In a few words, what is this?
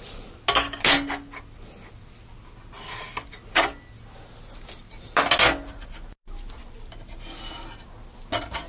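angle grinder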